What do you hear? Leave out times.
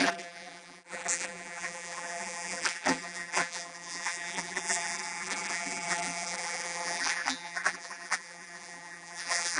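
Skateboard wheels rolling on concrete, broken by sharp clacks and slaps of the board hitting the ground as tricks are popped and landed.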